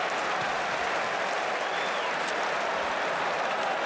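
Large football stadium crowd, a steady, dense wash of crowd noise with clapping.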